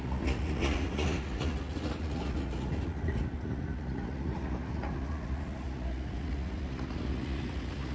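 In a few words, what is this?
tram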